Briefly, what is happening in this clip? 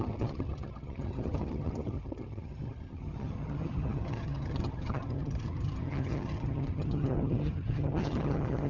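Wind buffeting the microphone and knobby tyres rolling and rattling over a dry dirt trail as a downhill mountain bike descends at speed.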